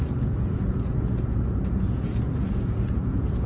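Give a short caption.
Steady low rumble of a Shinkansen bullet train's cabin in motion, with scattered short crinkles and rustles of plastic wrapping and paper as a bento and its chopsticks are unwrapped.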